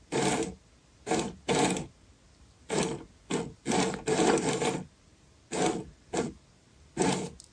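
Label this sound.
cat toy motor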